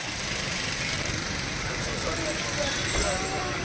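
Busy street noise: a steady low rumble of car engines and traffic close by, with people talking over it, and a single dull thump about three seconds in.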